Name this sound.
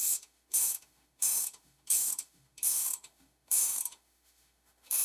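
ratchet wrench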